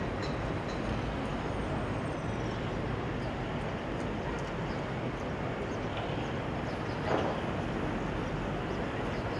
Dakar, Senegal - Stadtambi, Mittag
Aus dem 8. Stockwerk. Im Hintergrund: Muezzin.